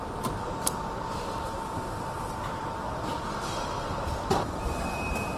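Assembly-line factory noise: a steady rumble of machinery under a thin, steady high tone. There are a few sharp clicks, and a louder clunk about three-quarters of the way through, where the tone cuts off.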